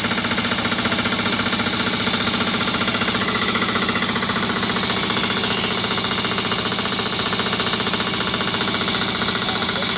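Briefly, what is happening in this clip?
Heavy machinery's engine running steadily and loudly, with a fast, even pulse.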